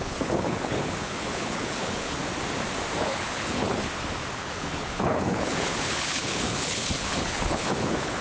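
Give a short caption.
Heavy sea surf breaking and foaming over rocks, with wind on the microphone.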